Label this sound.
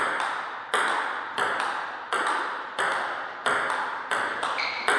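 table tennis ball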